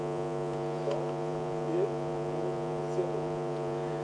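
Steady electrical mains hum with a buzzy stack of overtones, picked up in the recording chain. It continues unchanged through a pause in the speech.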